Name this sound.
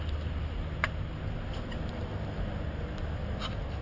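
outdoor ambience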